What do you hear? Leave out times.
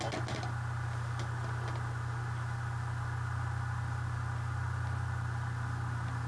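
Steady low hum throughout.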